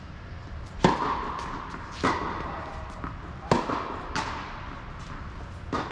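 A tennis serve and rally on an indoor court: the serve is struck about half a second in and is the loudest hit, followed by four more sharp pops of ball on racket strings and court, each with an echoing ring from the hall.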